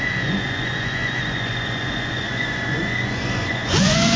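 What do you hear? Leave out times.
GEPRC Cinelog 35 cinewhoop FPV quadcopter's motors whining in flight: a steady high whine.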